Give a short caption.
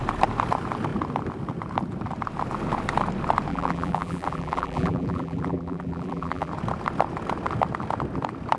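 Many horses' hooves clip-clopping on an asphalt road as a group of horses walks together.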